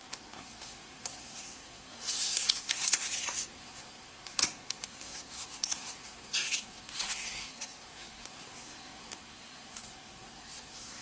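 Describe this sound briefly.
Fingertips tapping and rubbing on the paper pages of a notebook and on a photo print mounted in it: scattered light taps.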